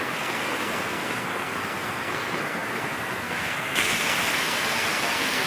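Fast mountain stream rushing over rocks: a steady, loud wash of whitewater. About three and a half seconds in it turns brighter and a little louder, as a bigger run of water around a boulder comes close.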